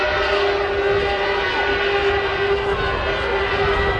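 Stadium crowd noise during a Gaelic football match, with a steady, unchanging tone running through it the whole time.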